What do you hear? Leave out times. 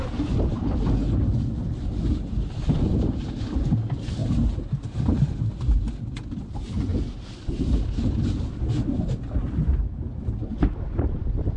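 Wind buffeting the microphone on a boat at sea: a constant, uneven low rumble, with a few sharp knocks.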